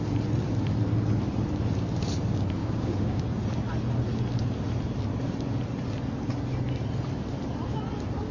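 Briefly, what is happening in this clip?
Footsteps on a paved path, heard as scattered light clicks, over a steady low hum.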